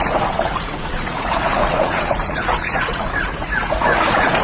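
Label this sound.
canoe paddle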